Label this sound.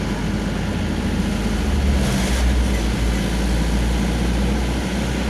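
vehicle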